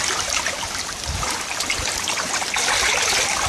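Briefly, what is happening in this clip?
Tidal river water trickling and lapping among the stones of a gravel bank, a steady wash scattered with small, irregular splashes and drips.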